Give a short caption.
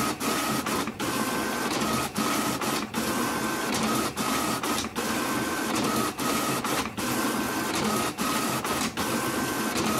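A printer printing, its paper feeding out.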